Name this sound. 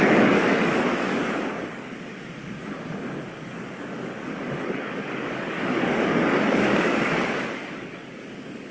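ocean waves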